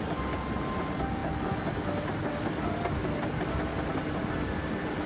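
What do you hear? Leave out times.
Large Caterpillar crawler bulldozer pushing dirt: a steady diesel drone mixed with the rattle and clatter of its steel tracks.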